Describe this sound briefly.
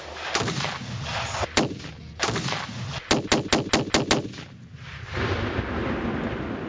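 AR-15 rifle gunfire.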